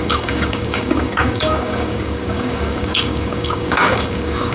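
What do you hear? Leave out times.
Close-miked mouth sounds of eating.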